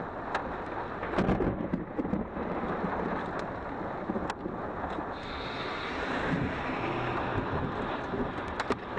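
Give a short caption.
Steady rain with scattered sharp drop ticks.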